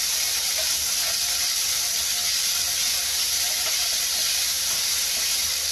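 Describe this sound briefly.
Steak, chicken and zucchini sizzling steadily in a frying pan while a spatula stirs them.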